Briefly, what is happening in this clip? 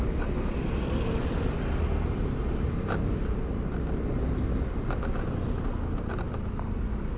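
Steady city road traffic: a continuous low rumble of vehicle engines and tyres.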